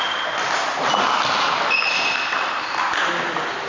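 Table tennis doubles rally: the celluloid ball clicking off bats and table at intervals, with a few short high squeaks, typical of shoes on the sports-hall floor, over a steady hall background.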